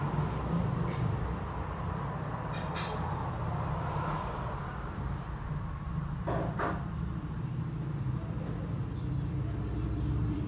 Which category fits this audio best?
Soundscapes > Indoors